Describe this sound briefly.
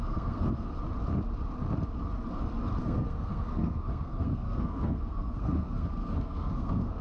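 Steady, loud wind buffeting on a bike-mounted camera's microphone at around 55 km/h, mixed with the rumble of tyres on the road.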